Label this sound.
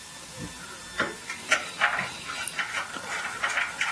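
computer parts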